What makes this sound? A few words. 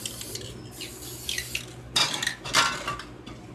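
spray paint can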